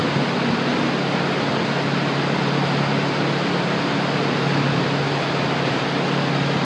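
Steady rushing fan noise with a low hum underneath, unchanging throughout.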